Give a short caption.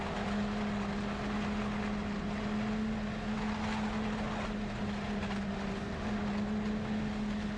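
Ski-Doo snowmobile with a Rotax 600 ACE three-cylinder four-stroke engine pulling away.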